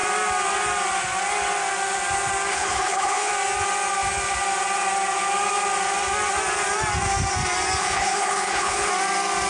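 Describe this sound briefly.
Small DJI Mavic Mini quadcopter hovering, its four caged propellers giving a steady high-pitched buzzing hum. The pitch wavers slightly as it is flown, and there are a few brief low thumps.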